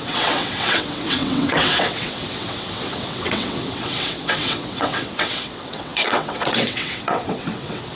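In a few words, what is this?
wood scraping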